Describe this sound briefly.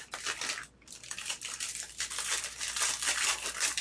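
Foil wrappers of baseball card packs crinkling and tearing as they are ripped open by hand, in repeated crackly spells with sharp snaps.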